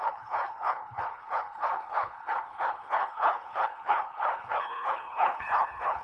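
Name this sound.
model locomotive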